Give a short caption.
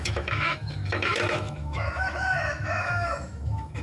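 Irregular metallic clicks and knocks of a tool turning the brake-shoe adjuster on a JAC truck's rear drum brake, backing off the adjustment so the drum will come loose.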